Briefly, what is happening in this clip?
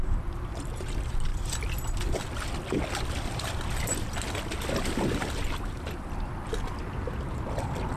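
Two soft-coated wheaten terriers wading and splashing in a shallow plastic kiddie pool: water sloshing and trickling.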